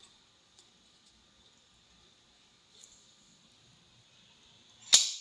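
A few faint ticks of fingers pressing a membrane keypad, then one sharp, loud clack about five seconds in as the solenoid lock pulls in and unlocks on the correct password.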